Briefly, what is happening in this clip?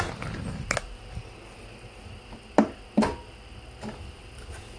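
A string of irregular hard plastic clicks and knocks as a Bosch Tassimo Vivy 2 capsule machine is handled and its top is worked by hand.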